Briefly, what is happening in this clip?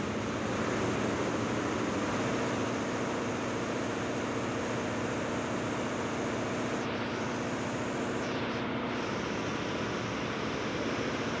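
Multi-head Sinsim computer embroidery machine running steadily at about 930 rpm, its row of needle heads stitching together in a dense, continuous mechanical din.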